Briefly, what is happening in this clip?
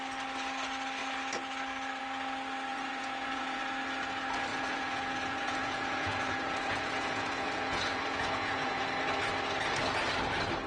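Ride-on miniature train running along its track: a steady whine from its drive under a constant mechanical rattle and clicking of wheels and body.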